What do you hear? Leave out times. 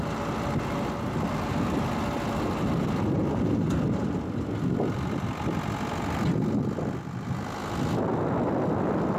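Engine and road noise of a moving truck, heard from its open cargo bed, running steadily with rising and falling rumble.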